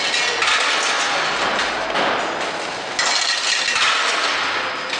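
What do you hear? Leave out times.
Semi-automatic screw and nut packing machine running.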